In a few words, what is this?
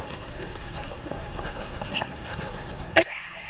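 puppy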